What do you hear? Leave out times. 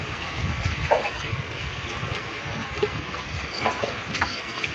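Small sea waves washing and splashing against the rocks of a breakwater, a steady wash of water.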